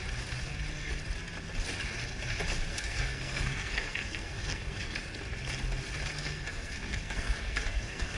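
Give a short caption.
Snow crab being sorted by hand on a metal sorting table aboard a crab boat: shells and legs clatter in short clicks over the boat's steady rumble and hiss.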